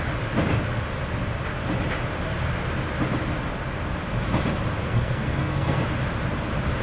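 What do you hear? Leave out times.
Tosa Kuroshio Railway 9640 series diesel railcar running at speed, heard from inside the cab.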